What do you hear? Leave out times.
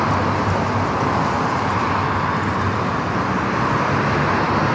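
Steady road traffic on a busy city boulevard: cars passing continuously, their tyre and engine noise swelling and fading without a break.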